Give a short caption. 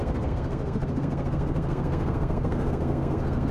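Robinson R44 Raven II helicopter's rotor chopping steadily over its running piston engine as it sets down at the fuel pad.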